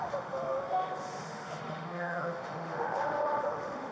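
Footsteps of several people walking on a hard marble floor, with voices talking in the background.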